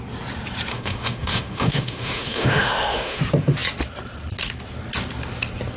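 Irregular clicks and knocks of a Manfrotto 545GB tripod's legs and ground-level spreader being handled and spread low, with a few sharper knocks among lighter clicking.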